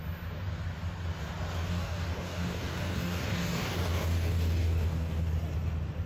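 Vintage light racing car driving past on the track, its engine drone growing louder as it approaches, loudest about three and a half to four and a half seconds in as it passes close, then fading away.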